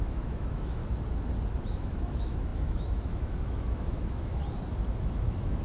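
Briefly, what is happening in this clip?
Steady city-square background rumble.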